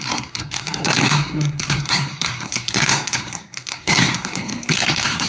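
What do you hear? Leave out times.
Clear plastic wrapping crinkling and rustling in irregular bursts as it is handled and pulled off a boxed appliance.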